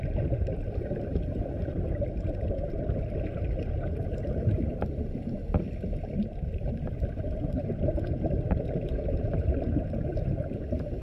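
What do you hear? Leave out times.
Muffled underwater noise picked up by a GoPro inside its waterproof housing: a steady low rumble of moving water, with a few faint ticks here and there.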